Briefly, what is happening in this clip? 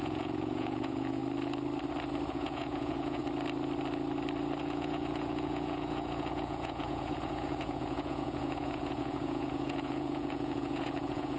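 Ducati 848 Evo's 90-degree L-twin engine running at low revs, heard from on the bike as it rolls slowly.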